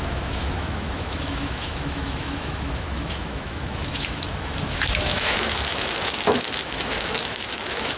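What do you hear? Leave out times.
Water from a hand-held hose splashing steadily onto a car's bonnet, a dense patter like rain on a hard surface.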